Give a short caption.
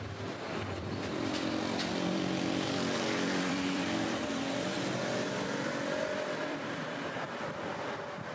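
Motor traffic passing on a city street.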